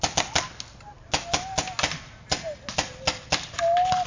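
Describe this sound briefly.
Paintball markers firing in rapid strings of shots.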